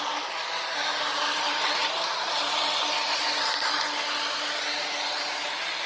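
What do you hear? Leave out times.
Radio-controlled speedboat's motor running flat out, a steady whine.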